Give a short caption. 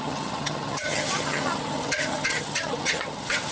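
Metal spatula scraping and clanking against a wok as char kway teow noodles are stir-fried, over a steady sizzle of frying.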